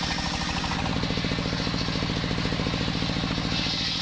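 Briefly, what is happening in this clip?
Homemade belt-driven table circular saw running steadily while ripping jackfruit wood into boards. A hissing whine from the blade in the wood swells and fades several times as successive cuts are fed through.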